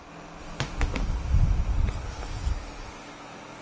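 Handling noise as an egg is lifted out of a plastic incubation tub: a low rumble with a few light clicks about a second in and again near the middle, fading out well before the end.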